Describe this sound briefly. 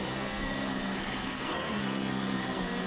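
Sanitaire SC679J heavy-duty upright vacuum cleaner running steadily while pushed over carpet. It makes a constant motor hum with a thin high whine on top, and its pitch dips and recovers a few times.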